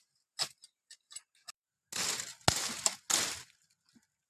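Dry twigs and bamboo stems snapping and crackling as they are broken and cut by hand: a couple of sharp snaps, then three louder crunching bursts near the middle with one sharp crack among them.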